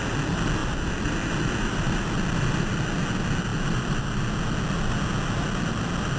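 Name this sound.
rumble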